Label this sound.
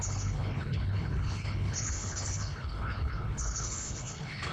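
ambience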